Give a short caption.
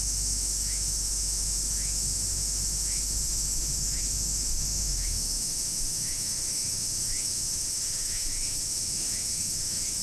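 Steady high-pitched insect chorus in summer woodland.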